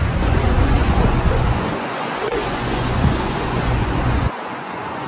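Wind buffeting the microphone: a steady rushing noise with an uneven low rumble, which drops and thins abruptly about four seconds in.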